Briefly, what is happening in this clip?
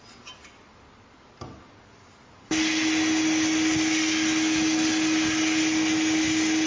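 A small electric power tool running at a steady speed.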